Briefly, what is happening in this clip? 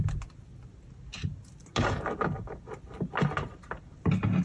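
Light, irregular clicks and taps of metal jewelry pliers handling small metal jump rings, with faint clinks of the rings.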